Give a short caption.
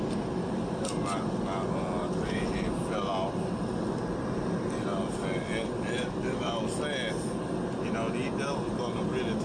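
Steady road and engine noise inside a car's cabin at highway speed, with indistinct speech running over it.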